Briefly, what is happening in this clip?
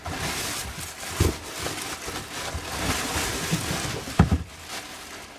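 Thick plastic sacks crinkling and rustling as they are handled and pulled about inside a cardboard box, with a couple of dull thumps from their heavy contents knocking against the box.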